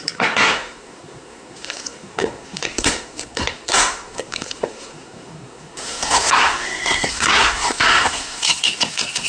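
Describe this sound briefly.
A run of kitchen sounds. First a spoon clinks and scrapes against a glass container as oats are stirred.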